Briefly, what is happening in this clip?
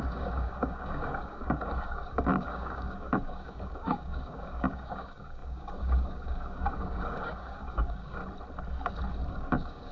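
Racing canoe moving fast through river water: steady rushing and churning of the wake at the stern.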